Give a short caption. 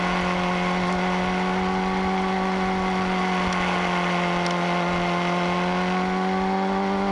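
Sport motorcycle engine heard close up, accelerating hard through several gears.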